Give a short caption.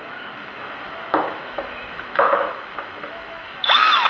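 Milwaukee M12 cordless drill boring dowel holes into wood through the bushings of a 3D-printed dowel jig: a brief start.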